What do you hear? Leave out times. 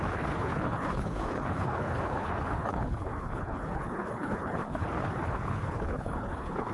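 Paramotor engine and propeller running steadily at cruising power in flight, with a high whine above the drone.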